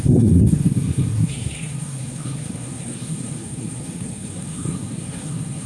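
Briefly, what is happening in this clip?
Outdoor ambience with faint birds chirping and whistling now and then over a steady high hiss; a short low rumble.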